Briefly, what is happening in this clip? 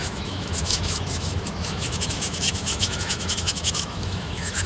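Toothbrush bristles scrubbing a small aluminum relic cap in quick back-and-forth strokes, brushing off dirt loosened by an oxalic acid soak.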